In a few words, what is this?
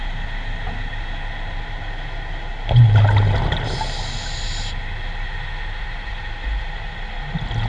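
scuba regulator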